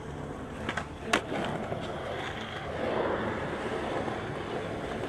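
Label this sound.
skateboard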